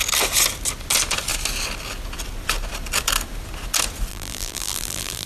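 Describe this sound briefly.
Scissors cutting a sheet of thin paper: short snips and paper rustling at irregular intervals.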